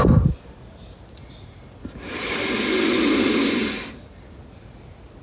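A woman doing a cleansing breath exercise. She blows out a short, strong breath through pursed lips, lasting under a second. About two seconds later comes a softer, steady in-breath through the nose of about two seconds.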